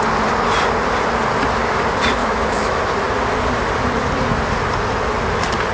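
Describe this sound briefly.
Honeybees from an opened hive humming, a steady buzz, with a few faint clicks.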